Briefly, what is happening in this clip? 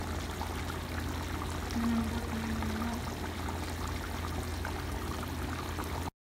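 Chicken caldereta stew simmering in a pot: faint bubbling and popping over a steady low hum.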